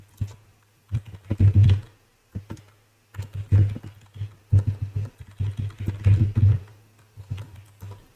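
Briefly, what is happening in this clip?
Typing on a computer keyboard: quick, irregular runs of key clicks with short pauses between them, over a faint low hum.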